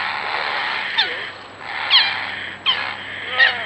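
Small dog yelping in distress while caught in an alligator's jaws: four short, high yelps, each falling sharply in pitch, about a second apart. Water splashes in the first second and a half.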